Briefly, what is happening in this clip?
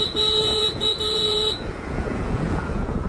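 Scooter horn honking while riding.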